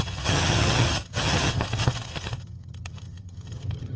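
Static-like hiss over a steady low hum, with a few faint clicks; the hiss is strongest in the first half and fades down after about two and a half seconds.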